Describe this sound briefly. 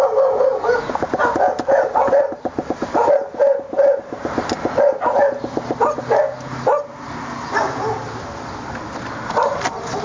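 A dog barking repeatedly and excitedly, with knocks on a wooden front door.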